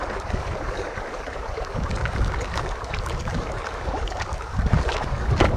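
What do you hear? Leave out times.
Shallow mountain stream running and splashing over rocks close to the microphone, with wind rumbling on the microphone in gusts.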